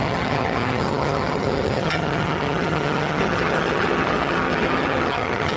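An engine runs steadily with a low hum over a loud hiss. About one and a half seconds in, a second, higher hum joins in and the sound gets a little louder.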